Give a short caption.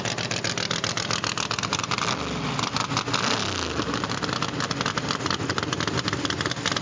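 Drag-race engine of a first-generation Chevrolet Camaro running loud and choppy on the track.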